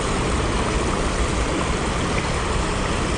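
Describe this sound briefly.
Steady rush of river water running over a small riffle.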